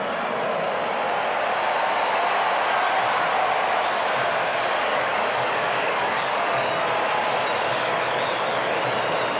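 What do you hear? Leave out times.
Ballpark crowd noise.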